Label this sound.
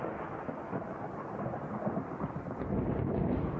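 thunder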